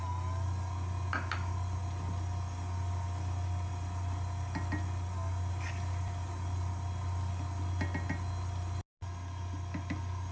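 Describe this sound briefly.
Electric stand mixer motor running steadily, its flat beater churning thick cookie dough in a steel bowl: a constant low hum with a steady whine over it and a few light clicks.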